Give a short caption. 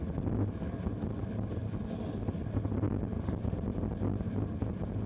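Steady wind rush buffeting the microphone of a camera mounted on a road bike riding in a pack at about 25 mph, mixed with tyre noise on the wet road.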